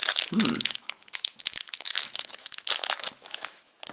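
Thin clear plastic wrapper being handled and pulled open by hand: a steady run of small, irregular crackles.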